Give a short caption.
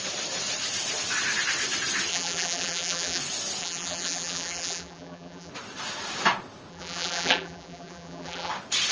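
Water spraying from a garden hose nozzle onto a rug: a steady hiss in long stretches, broken by a few short pauses.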